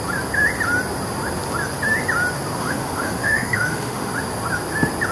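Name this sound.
animal calls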